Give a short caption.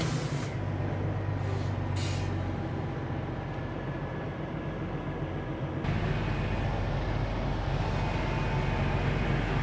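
Semi truck's diesel engine running, heard from inside the cab.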